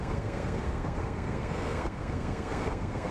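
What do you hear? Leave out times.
Wind rushing over the microphone of a camera on board an RC flying wing in flight, with the faint whine of its motor and propeller, which steps up and down in pitch now and then with the throttle.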